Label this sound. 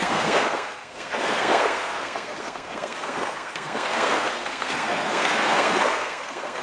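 waves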